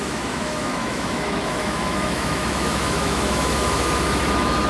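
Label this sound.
tram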